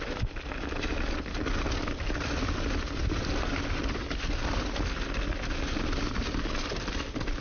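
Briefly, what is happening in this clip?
Mountain bike descending a dry, leaf-covered forest trail: the tyres crackle steadily through fallen leaves, with wind on the camera microphone and a couple of sharp knocks as the bike hits roots or bumps.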